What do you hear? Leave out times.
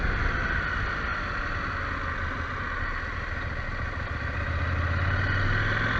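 KTM 790 Adventure's parallel-twin engine running under way.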